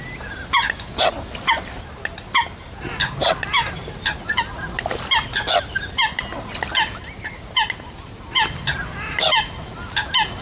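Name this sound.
water hen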